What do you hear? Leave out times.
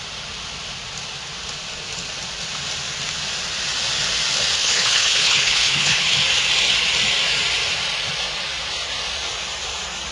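HO and N scale model trains running on the layout: a steady hissing rush of small electric motors and metal wheels on the rails.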